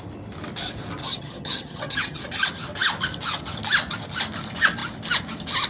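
Hand hacksaw cutting through white PVC pipe: after about a second, quick back-and-forth strokes of the blade, about four a second, with short squeaks on some strokes.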